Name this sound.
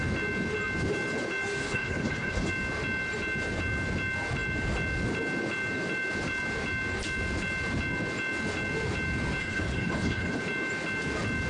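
freight train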